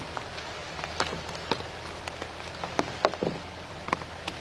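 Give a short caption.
Raindrops falling on leaves and dry reeds, irregular ticks and taps with a few louder clusters of drops, over a faint steady low hum.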